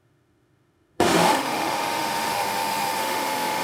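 After about a second of near silence, a Stihl chainsaw comes in suddenly at high speed, its pitch easing down a little and then holding steady.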